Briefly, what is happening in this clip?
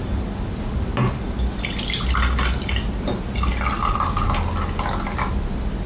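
Coloured water poured from two cups into a clear cup, trickling and splashing as it fills.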